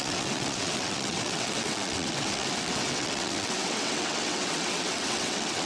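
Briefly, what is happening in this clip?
Steady rushing of water flowing through open treatment basins and over their weirs, with wind buffeting the microphone in an uneven low rumble.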